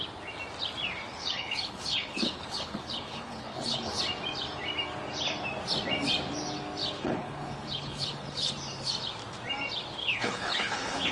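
Several songbirds chirping and singing in quick, overlapping calls over a steady low background rumble, with one sharp click about seven seconds in.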